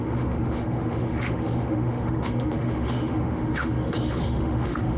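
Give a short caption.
Close-up chewing of a toasted ham-and-egg sandwich, with many short wet mouth clicks and smacks, over a steady low hum.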